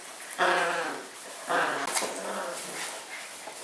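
Bearded collie puppies vocalizing while playing over a toy: two short pitched calls, about half a second and nearly two seconds in, the first the loudest.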